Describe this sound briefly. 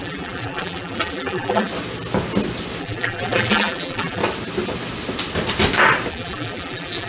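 Rump roast searing in a skillet on the stove: a steady sizzle, with a few sharp snaps and clicks over it.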